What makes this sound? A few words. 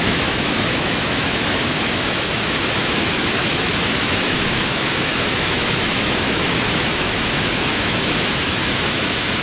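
waterfall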